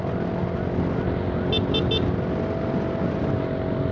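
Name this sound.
siren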